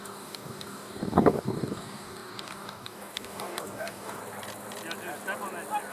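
A short, unclear shout from a person about a second in, over a faint outdoor background with scattered light clicks.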